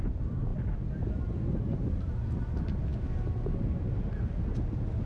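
Steady low rumble of a passenger ferryboat under way, with wind buffeting the microphone.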